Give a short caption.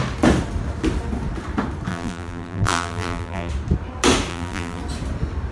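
A large cardboard carton being opened and handled.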